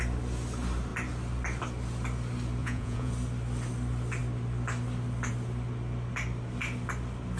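Steady low electrical hum of running aquarium equipment, with a dozen or so light, irregular clicks scattered over it.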